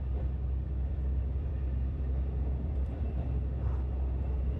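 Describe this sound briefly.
Diesel railcar running along the track: a steady engine drone under wheel and rail noise, with a few sharp clicks from the track.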